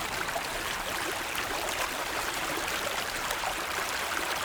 Liukuaicuo, 淡水區, New Taipei City - Stream sound
Aircraft flying through, Sound of the waves
Zoom H6 XY
New Taipei City, Tamsui District, 16 April, ~07:00